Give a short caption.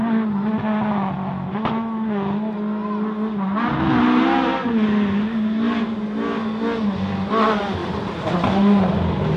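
Rally car engine, a Ford Escort, driven hard along the stage.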